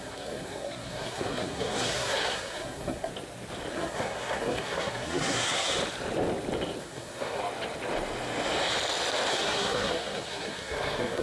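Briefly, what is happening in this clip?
Sportfishing boat at sea: a steady low engine hum under wind and water noise, with several gusts of wind buffeting the microphone.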